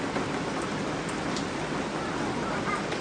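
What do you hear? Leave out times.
Steady rain falling on the forest canopy and undergrowth, an even hiss with scattered drops ticking.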